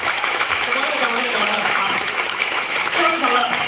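Theatre audience applauding, a dense continuous clapping, with voices heard over it from about half a second in.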